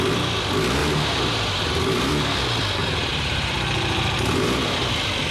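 1965 BSA Lightning Clubman's 650 cc parallel-twin engine running, blipped on the throttle by hand so the revs rise and fall several times.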